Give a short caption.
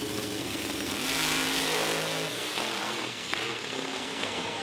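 Drag race cars at the starting line: a Fox-body Mustang's engine held at high revs with a thin rising whine over it.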